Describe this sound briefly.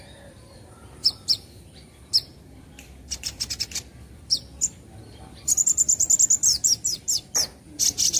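Young van Hasselt's sunbird (kolibri ninja) chattering: rapid trains of short, high, scratchy 'cret-cret' chirps, repeated in bursts with short pauses between them.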